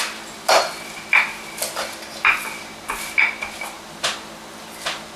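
Light knocks and clinks of kitchen items handled on a countertop: about seven separate taps, several with a brief ringing ping.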